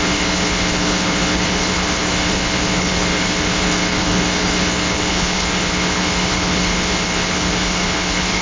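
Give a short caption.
Steady electrical hum and buzz under a constant hiss, with no other sound.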